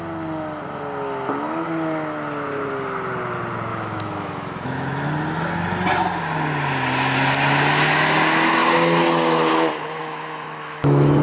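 Honda Civic Si's L15B7 1.5-litre turbocharged four-cylinder with its muffler deleted, exhaust heard as the car drives past on the road. The engine note falls, jumps up and falls again, then climbs with a dip as it shifts. About eleven seconds in it gives way to a steadier engine drone from inside the cabin.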